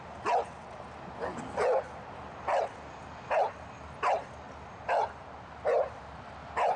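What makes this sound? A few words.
dog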